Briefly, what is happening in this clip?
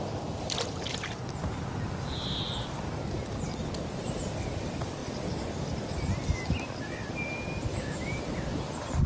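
Riverbank outdoor ambience.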